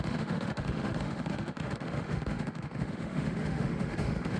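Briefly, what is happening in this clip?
A firework display's barrage of firecracker explosions.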